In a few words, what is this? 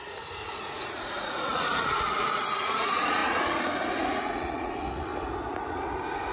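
model jet turbine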